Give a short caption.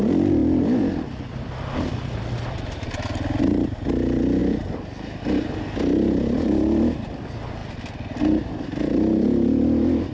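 Dirt bike engine riding a trail.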